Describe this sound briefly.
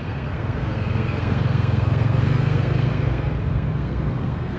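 City street traffic.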